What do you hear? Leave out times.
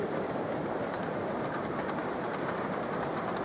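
Model train running on a layout: a model steam locomotive and its coaches rolling along the track, the wheels clicking rapidly and irregularly over the rail joints above a steady noise.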